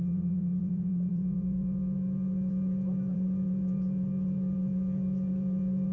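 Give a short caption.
Steady drone inside the cabin of an Embraer 190 as it is pushed back.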